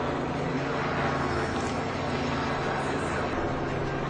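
Steady outdoor crowd noise from a large gathering, over a continuous low machine hum.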